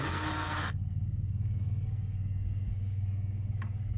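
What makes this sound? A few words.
cordless drill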